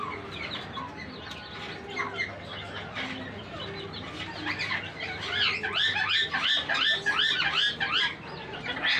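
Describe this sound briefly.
Indian ringneck parakeets calling: a fast run of repeated chattering calls.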